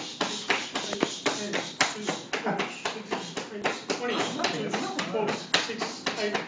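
Rapid series of bare-fist punches landing on a person's torso through a cotton karate gi, about four to five sharp slaps a second.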